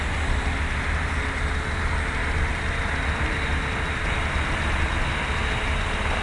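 Wind rumbling and buffeting on the microphone, a steady outdoor noise, with a faint steady hum from the distant RC plane's brushless electric motor and 8x3 propeller in flight.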